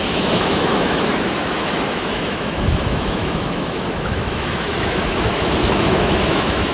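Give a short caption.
Small sea waves breaking and washing up a sandy shore around rocks.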